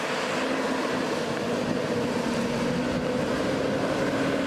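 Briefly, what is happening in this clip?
Freightliner M2 water truck's Cummins ISC diesel running.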